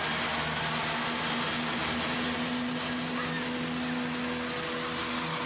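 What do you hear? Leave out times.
Passenger multiple-unit train pulling out of the platform, its motor whine rising steadily in pitch as it accelerates.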